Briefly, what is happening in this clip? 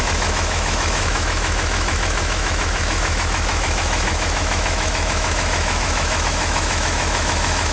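Vehicle engine running steadily: a loud, constant low drone with no change in speed.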